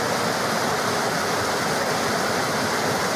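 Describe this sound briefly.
Steady rush of a small woodland stream cascading over rocks into a pool.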